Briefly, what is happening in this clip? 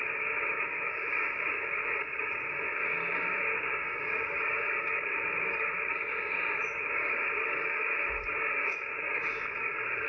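Steady hiss of band noise from a Yaesu FT-One HF transceiver's receiver on the 40 m band, heard between voice transmissions while no station is talking. The hiss is narrow and telephone-like.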